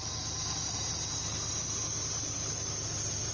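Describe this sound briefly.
1973 Corvette Stingray's Chevrolet V8 idling steadily, running again after 25 years of sitting.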